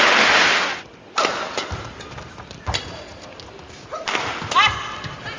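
Crowd applause that fades out about a second in, then a badminton rally: three sharp racket strikes on the shuttlecock, about a second and a half apart.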